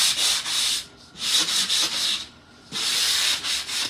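Sanding block rubbed in quick back-and-forth strokes over a chalk-painted wooden tray. It goes in three bursts of about a second each, with short pauses between.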